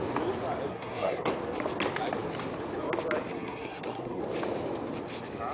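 Several sharp knocks of practice weapons striking shields during a sparring bout, over people talking in the background.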